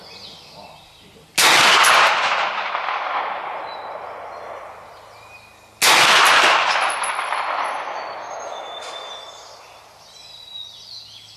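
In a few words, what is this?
carbine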